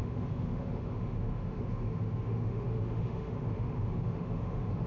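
Steady low rumble of a car driving at road speed, heard inside the cabin: engine and tyre noise with no sudden events.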